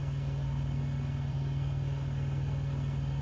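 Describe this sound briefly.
A steady low hum, loud and unchanging, with no other events.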